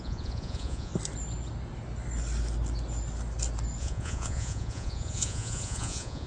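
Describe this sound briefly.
Steel hand edger scraping along the edge of a freshly finished concrete sidewalk slab in short, irregular strokes, over a low steady rumble.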